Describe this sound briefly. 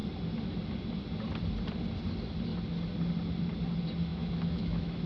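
Boeing 737-800 cabin noise while taxiing: the CFM56 engines' steady low rumble, heard inside the cabin.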